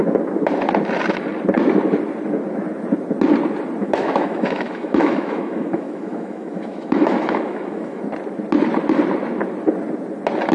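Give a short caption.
Many New Year's fireworks going off across a city at once: a constant crackle and rumble of distant bursts.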